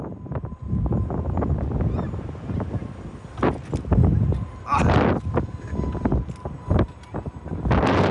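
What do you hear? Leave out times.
A rider's high-pitched scream at the launch of a Slingshot reverse-bungee ride.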